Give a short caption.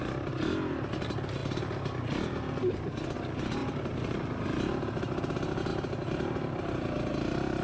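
A homemade mini jeep's motorcycle engine running under way on a rough trail, its pitch rising and falling with the throttle.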